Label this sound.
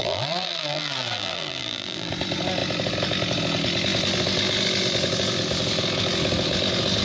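chainsaw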